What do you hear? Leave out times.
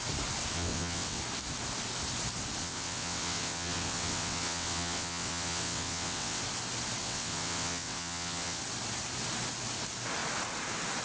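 Heavy rain pouring steadily.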